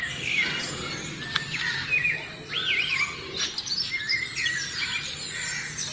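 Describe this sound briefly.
Small birds chirping throughout.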